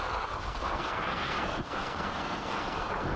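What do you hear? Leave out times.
Skis sliding and scraping over packed snow while wind rushes over the microphone at speed, surging with each turn.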